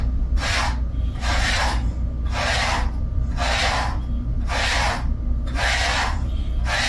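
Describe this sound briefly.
Brush strokes through a Jindo dog's thick coat.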